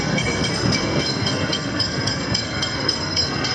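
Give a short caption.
Pacific National freight train's wagons rolling over the level crossing with a steady clatter on the rails.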